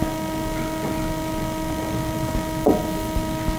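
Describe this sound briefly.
Steady electrical hum from the sound system, made of several constant tones.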